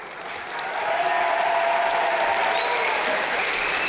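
Large audience applauding, swelling about a second in and holding steady, with voices mixed in.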